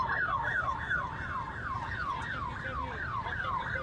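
Escort vehicle's siren sounding a fast yelp: a falling tone repeated about three times a second, over a low road rumble.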